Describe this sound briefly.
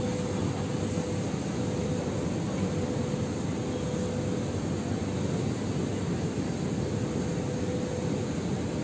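Steady mechanical drone of machinery running, with a faint constant hum.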